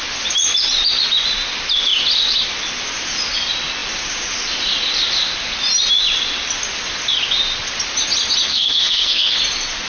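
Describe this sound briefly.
Birds chirping and singing in the background: many short, high, quick chirps and trills, coming and going throughout, over a faint steady hiss.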